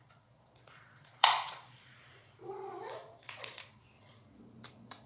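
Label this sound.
cat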